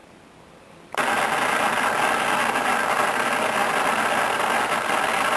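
Television static: a loud, even white-noise hiss that starts suddenly about a second in and then holds steady.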